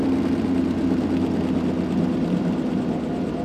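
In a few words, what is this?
helicopter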